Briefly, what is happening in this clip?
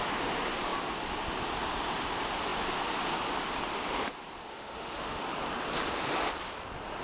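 Small Black Sea waves breaking and washing up on a sandy shore in a steady hiss, with wind buffeting the microphone in a low rumble.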